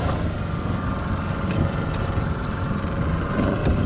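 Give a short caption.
Fishing boat's engine running steadily under way, with water rushing along the hull as the gill net is paid out over the side. Several short high-pitched sounds cut through.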